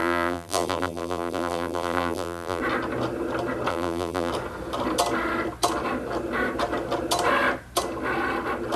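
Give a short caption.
Cricut Explorer Air 2 cutting machine running a cut: its motors whir as the blade carriage and mat move back and forth, changing pitch with each move, with clicks and a few brief pauses. It is kiss-cutting a laminated printable-vinyl sticker sheet.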